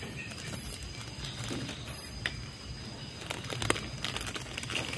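Thin clear plastic bag crinkling and rustling as it is slipped over a fresh durian graft as a protective cover, mostly faint with a few short louder crinkles about a half and two seconds in.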